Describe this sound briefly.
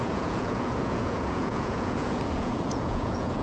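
Steady rush of river water running over rocky riffles, an even hiss with no breaks.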